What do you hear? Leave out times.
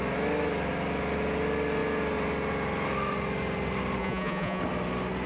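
Off-road trial car's engine pulling under load as it crawls over rock.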